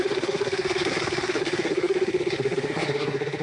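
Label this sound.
engine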